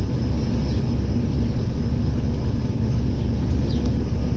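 Steady low rumble with no clear events, and a faint short high falling squeak about four seconds in.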